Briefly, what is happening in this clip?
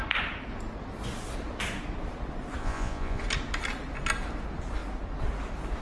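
Snooker balls clicking.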